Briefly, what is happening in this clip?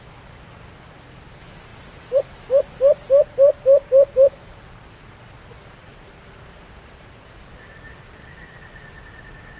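White-eared brown dove giving its hooting call.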